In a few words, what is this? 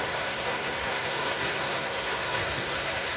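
steam locomotive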